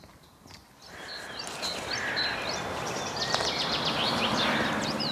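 Birds chirping outdoors, a busy run of short high calls starting about half a second in, over a steady background hiss.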